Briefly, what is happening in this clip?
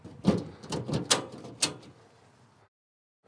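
Front door of an Energizer EnergiStack gateway enclosure being fitted and pressed into place.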